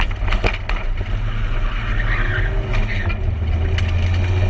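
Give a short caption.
Peugeot 106 1600 rally car's engine heard from inside the cabin at stage pace, its pitch rising and falling again and again as it is revved through the gears, over a constant rumble of tyre and road noise with frequent knocks and rattles from the shell.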